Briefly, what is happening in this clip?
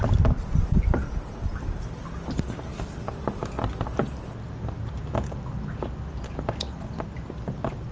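Scattered light clicks and scrapes of Trachemys scripta slider turtles' claws and shells on the dry plastic tub and tiles, over a steady low hum.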